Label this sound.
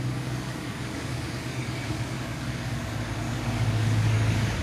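machine hum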